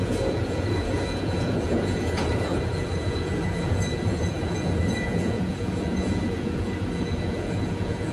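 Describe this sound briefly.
Konstal 805Na tram running between stops, heard from inside the passenger compartment.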